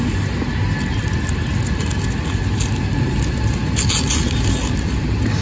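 Plastic wrap crinkling and a parcel's packaging being picked at and torn open, in short scattered rustles, over a steady low rumble.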